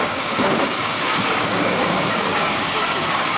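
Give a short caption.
Hunslet-built J94 Austerity saddle tank steam locomotive hissing steam as it moves slowly beneath the footbridge, with a few knocks. The hiss builds to its loudest.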